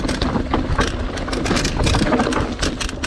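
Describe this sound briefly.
Mountain bike clattering and rattling over rough ground, a rapid, irregular run of knocks and rattles over a steady low rumble of tyres on the trail.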